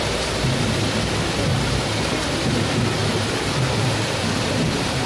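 Steady rushing of water from a small cascade falling into a pool.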